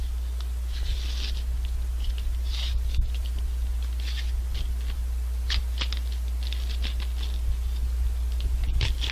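Paper and plastic wrapper of a Cledor ice cream cone crinkling and tearing in short irregular bursts as the lid and sleeve are peeled off, over a steady low electrical hum.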